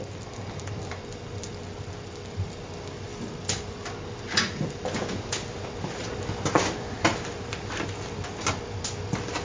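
Wood-burning cookstove crackling: irregular sharp ticks and pops, sparse at first and coming about once or twice a second from about three and a half seconds in, over a faint steady hum.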